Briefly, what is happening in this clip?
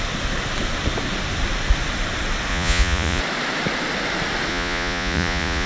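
Shallow mountain river rushing over rocks in white-water rapids, a steady hiss.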